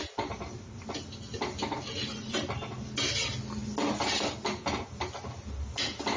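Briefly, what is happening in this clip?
Metal ladle stirring a stainless steel pot of boiling dal curry, with irregular clinks and scrapes against the pot's sides and rim.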